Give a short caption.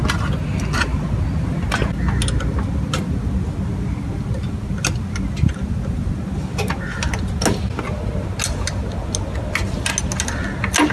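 Hand tools clicking and clinking against metal fittings as the vacuum pump hose and coupling of a Cessna 172 engine are worked loose, over a steady low hum.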